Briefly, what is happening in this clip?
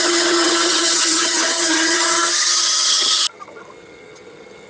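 Angle grinder with a sanding disc running and sanding pine boards: a steady motor whine over a scratchy sanding hiss, the pitch shifting slightly now and then.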